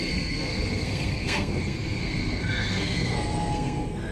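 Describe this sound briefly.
Traction elevator car travelling in its shaft.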